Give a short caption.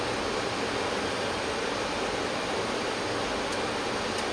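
Steady, even rushing noise in a Boeing 737-800 cockpit on short final, descending between the 200 and 100 ft radio-altitude callouts.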